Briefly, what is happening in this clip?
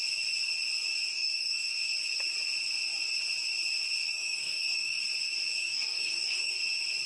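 Steady, shrill drone of insects calling without a break, a high pitched tone with overtones.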